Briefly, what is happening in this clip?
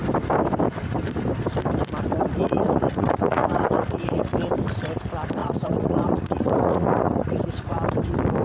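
Vehicle engine running while travelling over a rough dirt track, with wind buffeting the microphone throughout.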